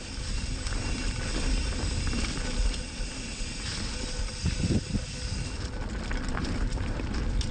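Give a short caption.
Cannondale Cujo hardtail mountain bike riding a dirt singletrack descent: Maxxis knobby tyres rumbling and crunching over the ground without a break, with many small clicks and knocks from the bike as it goes over bumps.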